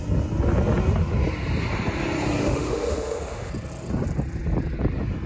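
Car engine and road noise, with wind buffeting the microphone. The sound swells for a moment about one and a half to two and a half seconds in.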